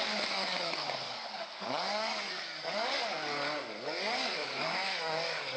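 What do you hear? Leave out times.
Rally cars, Ford Escort Mk2s among them, driven hard past one after another, engines revving high with the pitch climbing and dropping through gear changes and lifts for corners.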